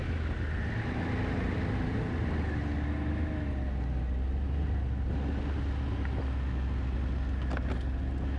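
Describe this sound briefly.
Snowmobile engine running while riding, its pitch shifting a couple of times as the speed changes, with wind on the microphone.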